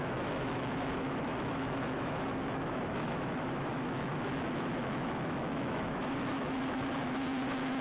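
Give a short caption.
Moscow Metro train running at speed, heard inside the car: a loud, steady rumble of the wheels on the rails with a constant hum running through it.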